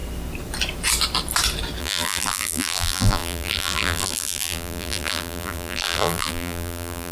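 Pleated paper cupcake liner crackling and rustling as a chocolate cupcake is pulled out of it: a run of small, faint crackles and clicks, thickest about two to three seconds in, with a sharper click about six seconds in.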